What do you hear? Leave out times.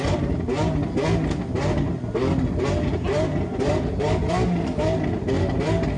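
Lamborghini Aventador's V12 running at a standstill, its exhaust note rising in short revs again and again, with a crowd chattering.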